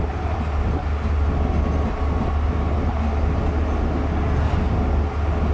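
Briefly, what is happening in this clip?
Steady low rumble of engine and tyre noise inside a car's cabin cruising along a highway.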